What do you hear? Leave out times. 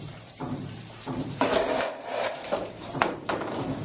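A homemade chain-reaction machine running.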